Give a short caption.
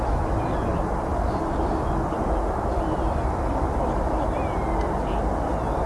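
Steady distant rumble of a Boeing 787's jet engines at taxi power.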